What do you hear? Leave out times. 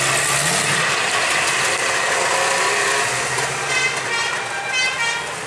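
A line of cars driving past one after another, engines running and tyres on the road.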